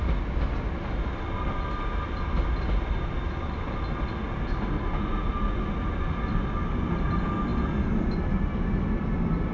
Lanxess Arena, Deutz, Köln - flags and trains
platform above track bed, flags clinking in the wind, trains passing
(tech: Olympus LS5 + Primo EM172 binaural)
Cologne, Germany, May 2012